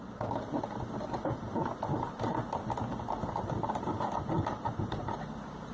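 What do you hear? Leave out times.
Small screwdriver turning tiny screws into a floppy drive's circuit board.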